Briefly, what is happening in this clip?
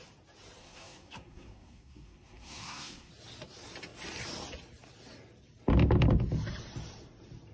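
Clothing and handling noise rubbing on a handheld camera's microphone while walking.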